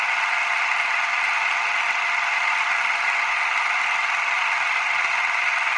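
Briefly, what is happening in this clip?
Steady whirring rattle of a film projector, thin and tinny with no low end, running on without change.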